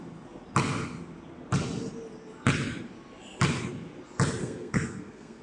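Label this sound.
basketball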